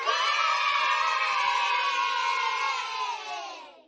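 A group of children cheering together in one long, sustained shout of many voices, cut in abruptly and fading out near the end.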